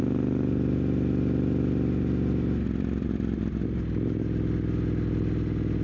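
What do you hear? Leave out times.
Triumph Scrambler 900's parallel-twin engine running under way, heard from the rider's seat, its note shifting with the throttle several times.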